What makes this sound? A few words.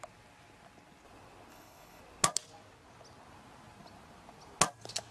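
rifle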